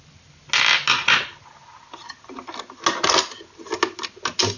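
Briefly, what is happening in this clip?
Plastic rear cover of a Bernina 1230 sewing machine's free arm being unclipped and pulled off by hand.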